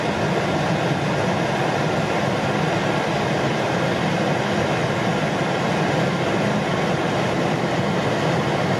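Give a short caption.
Steady road and engine noise heard from inside a moving car, low and even.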